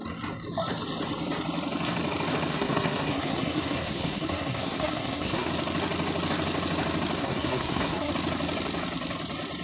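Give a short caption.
Sewing machine running steadily as a kurta collar is stitched.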